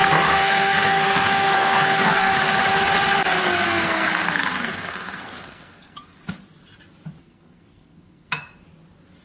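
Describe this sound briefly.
Electric hand mixer whisking egg-and-sugar batter in a glass bowl.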